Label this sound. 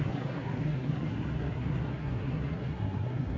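road traffic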